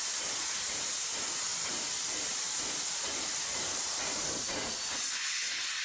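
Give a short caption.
Steam from a steam-powered crane hissing steadily, with a faint regular beat underneath.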